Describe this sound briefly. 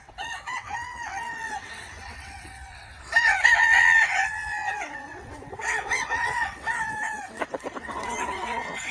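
Several gamefowl roosters crowing one after another and over one another, with clucking between the crows.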